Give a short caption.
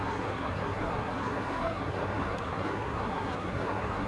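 Outdoor street ambience.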